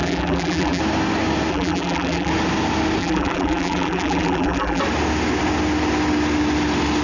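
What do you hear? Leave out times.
Hino 500 heavy truck's diesel engine running as the truck drives slowly through a bend.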